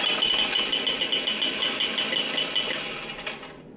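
A rapid, even mechanical rattle of about seven pulses a second, fading away near the end.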